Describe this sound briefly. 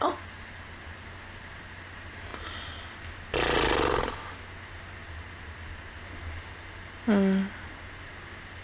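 A woman's short non-speech vocal sounds close to the microphone: a brief sharp catch of the voice.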